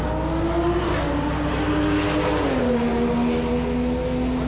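Race car engine running over a constant low rumble, its pitch climbing for about a second and a half, then dropping about three seconds in and holding steady.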